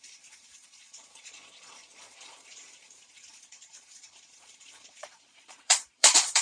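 Sharper Image Thunder Tumbler remote-control stunt car spinning in place on a concrete floor: a faint, steady scratchy patter from its wheels and body. Near the end come a few short, loud clatters.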